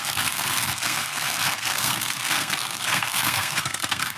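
Clear plastic bag wrapped around a rifle crinkling as hands squeeze and rub it: a dense, unbroken crackle of plastic.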